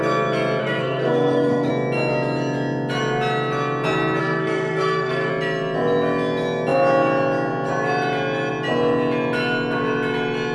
Nivelles, Belgique - Nivelles carillon
Recording of a carillon concert in the Nivelles collegiale church. Performer is Toru Takao, a japanese master of carillon living in Germany. He's playing Danse Macabre from Saint-Saëns.
Nivelles, Belgium, 8 October 2010, 15:05